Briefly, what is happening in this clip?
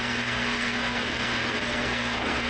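Front-loading washing machine in its wash cycle: the motor hums steadily as the drum turns and soapy water sloshes over the laundry.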